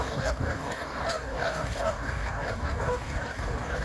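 Canada geese honking, many short calls overlapping throughout.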